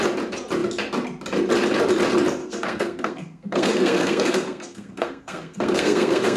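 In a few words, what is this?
bucket drums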